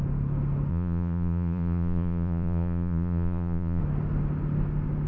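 Yamaha MT-03 motorcycle engine running at a steady cruising speed, one constant drone that holds the same pitch throughout, under a haze of wind and road noise at the rider's camera.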